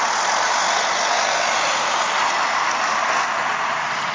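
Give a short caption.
Steady city street noise from road traffic.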